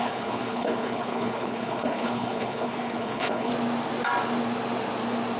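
Five sharp clinks and knocks of kitchen utensils and dishes, spread over about five seconds, the first with a brief scrape. Under them runs a steady machine hum of kitchen equipment.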